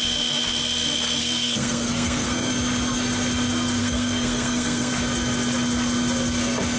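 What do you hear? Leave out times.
Steady mechanical motor hum holding one pitch.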